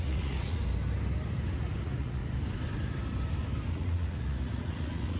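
Street traffic noise: a steady low rumble of passing motor vehicles, with faint voices in the background.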